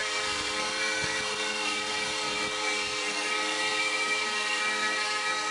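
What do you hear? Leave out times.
Two Cox .049 two-stroke glow engines geared together in tandem, running at high speed and spinning a propeller, with a steady high-pitched whine.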